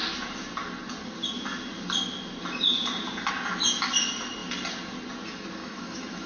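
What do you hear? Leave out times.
Table tennis rally: the ball clicking off bats and the table at an irregular, fast pace, with several short high squeaks of shoes on the sports-hall floor.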